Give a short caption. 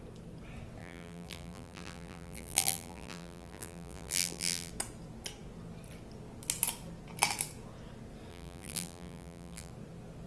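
Boiled snow crab leg shells being snapped apart by hand and cracked with the teeth: scattered sharp cracks and crunches.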